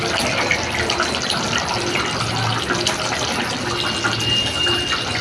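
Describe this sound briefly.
Chicken curry simmering in a clay kadai on a gas burner, a steady bubbling with many small pops throughout.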